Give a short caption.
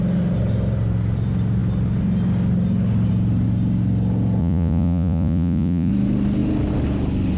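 A race boat's 509 cubic inch big block Chevy V8 running steadily under way.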